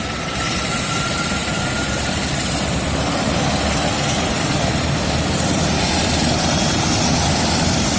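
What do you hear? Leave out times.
Large military helicopter's turbine engines whining on the ground. Thin whine tones rise slowly in pitch and the sound grows steadily louder.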